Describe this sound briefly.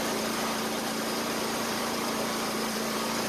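John Deere LA165 lawn tractor engine running just after a choked cold start, its first start of the year.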